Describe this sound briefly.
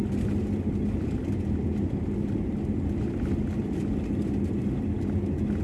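Twin jet engines at takeoff thrust heard inside the cabin of an Airbus A320-family airliner: a loud, steady rumble through the takeoff roll, with a few brief rattles and knocks from the runway.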